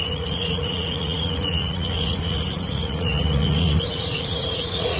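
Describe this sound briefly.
Lathe running with a steady low hum and a high, wavering whine, typical of a tool cutting a Teflon workpiece.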